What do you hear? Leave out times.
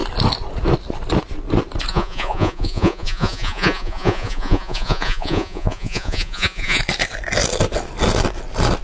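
Hard frozen ice being bitten and chewed, with dense, irregular crunching and cracking throughout.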